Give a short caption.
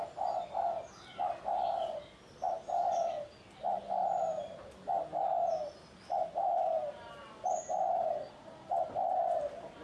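Spotted dove (tekukur) cooing.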